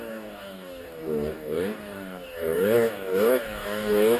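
Garelli Cross Brianza 50 cc two-stroke moped approaching. Its engine pitch rises and falls several times as the throttle opens and closes, and it grows steadily louder.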